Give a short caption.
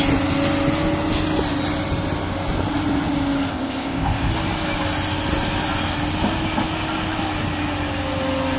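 Tracked excavator's diesel engine working under load while digging and loading soil, with a steady whine that shifts slightly in pitch as the arm moves.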